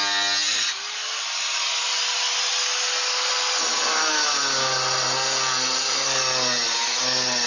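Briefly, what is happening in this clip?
Electric power saw cutting an asbestos-cement slate sheet: a loud, gritty cutting noise with the motor's pitch wavering under load.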